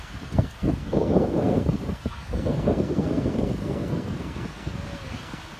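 Wind buffeting the microphone: an uneven low rush that swells in gusts from about half a second in.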